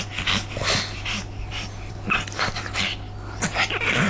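Pugs breathing noisily and scuffling in play, in short irregular bursts, with a brief high squeak a little over two seconds in.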